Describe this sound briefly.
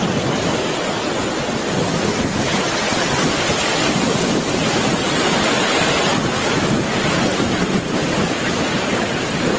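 Sea surf: waves breaking in a steady rush of noise that swells and eases slightly.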